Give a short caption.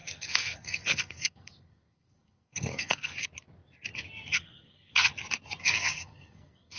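Handling noise from a clip-on lavalier microphone being adjusted on a shirt collar: irregular scratchy rubbing and scraping as fingers and fabric move over the mic.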